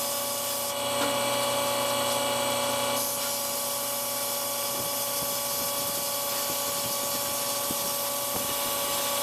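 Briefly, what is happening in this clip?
Plasma cutter cutting through the welds of a steel loader bucket: a steady hiss of the cutting arc and air over a steady whine from the machine.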